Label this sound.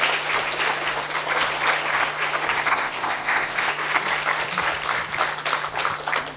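audience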